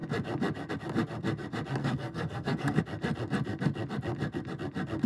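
The small folding saw blade of a Flip Grip multitool cutting a 2x1 spruce-pine-fir board, worked in fast, even back-and-forth strokes, about six a second. The 1.5-inch blade bites slowly, and sawing through the board would take a very long time.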